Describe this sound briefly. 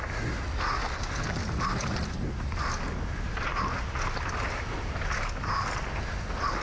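POV sound of a Kellys Noid mountain bike descending a rough downhill trail at race speed. Wind buffets the microphone over the tyres' rumble, and the bike's frame and parts rattle and knock constantly.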